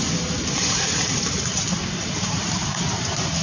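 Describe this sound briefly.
Outdoor ambience.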